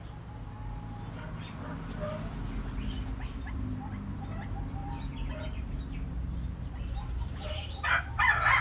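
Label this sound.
waterhen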